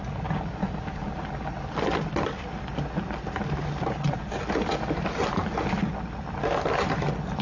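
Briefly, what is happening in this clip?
Broth simmering and bubbling in a pan on a gas stove over a steady hum, with scattered clinks and scrapes of a metal utensil against the pan as ingredients are added and stirred.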